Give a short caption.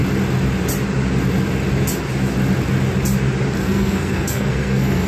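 A small motor hums steadily and low.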